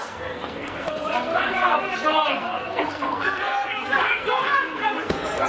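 Several indistinct voices of footballers and spectators talking and calling out over one another at a small amateur football ground, with one dull thump near the end.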